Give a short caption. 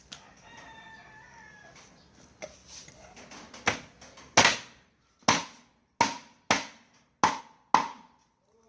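A meat cleaver chopping through duck meat and bone on a wooden chopping block.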